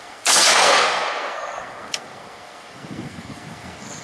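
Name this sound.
rifle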